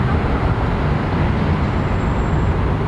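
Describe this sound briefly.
Articulated low-floor electric tram running along street track toward and past the listener.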